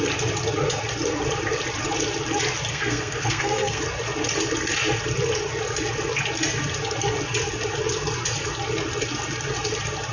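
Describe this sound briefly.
Eggs frying in hot oil in a pan: a steady sizzle with scattered crackling pops, and a wooden spatula scraping and pushing in the pan now and then.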